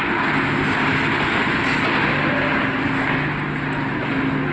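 Ice hockey skates scraping and gliding on the ice, an even hiss, over a steady low hum.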